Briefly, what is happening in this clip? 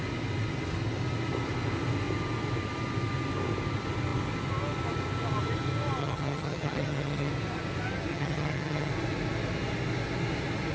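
Steady rush of airflow over the canopy heard inside the cockpit of a PIK-20E glider in gliding flight.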